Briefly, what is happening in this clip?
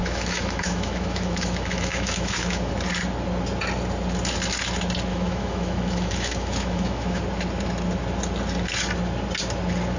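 Paper cupcake liners being pulled from a new pack and separated, with soft crinkling and scattered light clicks.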